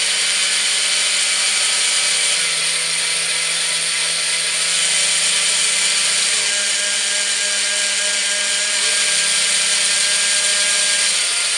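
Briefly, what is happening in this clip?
Small geared DC motors of a two-wheeled Raspberry Pi rover whirring as they drive its wheels, a steady whine with a hiss over it that shifts pitch in steps as the motors change speed.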